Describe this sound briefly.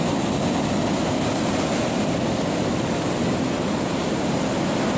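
Sea surf.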